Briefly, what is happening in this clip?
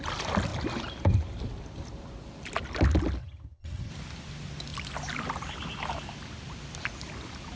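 Kayak paddling on calm river water: irregular paddle strokes and drips splashing beside the hull.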